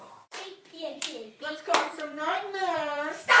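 A child laughing, with a few sharp smacks like hand claps spread through the moment. Near the end comes a long, wavering voiced sound that rises and falls in pitch.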